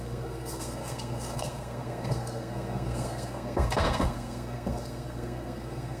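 Silicone spatula scraping down the sides of a stainless steel stand-mixer bowl full of pound cake batter. A few sharp knocks come about three and a half seconds in, as the spatula strikes the metal bowl.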